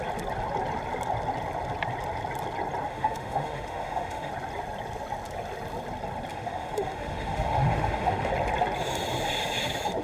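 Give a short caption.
Scuba diver's regulator underwater.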